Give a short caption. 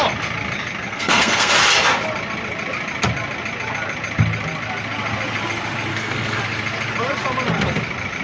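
Street background with a vehicle engine running steadily as a low hum.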